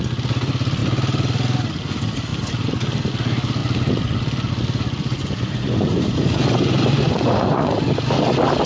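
Honda motorcycle engine running while the bike is ridden over a dirt track, with wind buffeting the microphone. The engine is softer from about one and a half seconds in and picks up again around five and a half seconds in.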